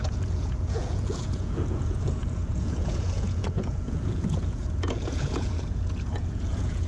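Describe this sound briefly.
Spinning reel being cranked while fighting a hooked striped bass, with scattered clicks of reel and rod handling, over a steady low rumble of wind on the microphone.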